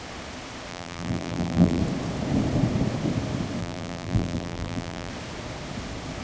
thunder noise 002
single thunder burst with light rain
field-recording, weather, rain, nature, thunder, outdoor